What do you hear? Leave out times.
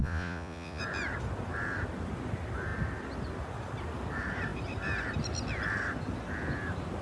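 Birds calling in two runs of about five short, flat calls each, with a few higher chirps among them, over a low steady rumble.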